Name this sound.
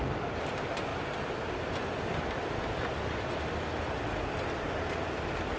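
rain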